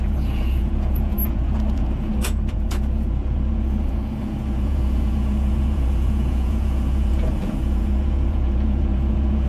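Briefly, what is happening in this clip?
Doosan DX55 mini excavator's diesel engine running steadily, heard from the operator's cab, its low note shifting several times as the hydraulic arm and bucket work. A few sharp knocks come from the bucket in the rubble.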